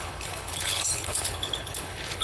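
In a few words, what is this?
climbing gear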